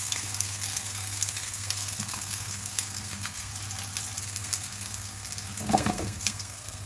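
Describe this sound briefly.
Food frying in hot oil in a pan, a steady sizzle with scattered clicks.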